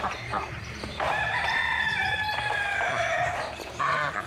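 A rooster crowing: one long held call of about two seconds, starting about a second in, followed by shorter calls near the end.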